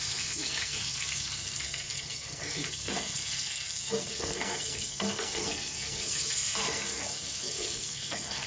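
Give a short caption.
Eggplant slices deep-frying in oil.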